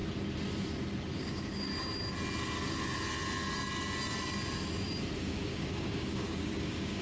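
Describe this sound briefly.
A CNC router runs a job on a wooden board, with its dust collectors giving a steady drone.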